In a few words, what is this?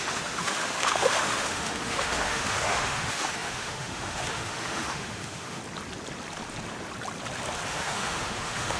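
ocean waves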